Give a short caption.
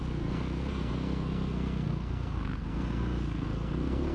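A 2016 KTM 500 EXC's single-cylinder four-stroke engine running continuously as the dirt bike is ridden off-road, its pitch rising and falling now and then with the throttle.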